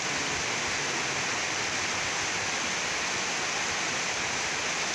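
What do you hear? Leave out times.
Rainwater pouring off roofs in heavy rain, splashing onto the ground and running down steps: a steady, loud rushing and splashing.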